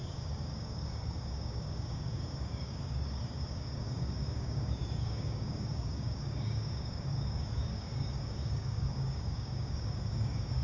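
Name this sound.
insects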